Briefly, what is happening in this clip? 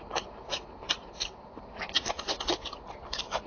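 A person chewing food close to the microphone.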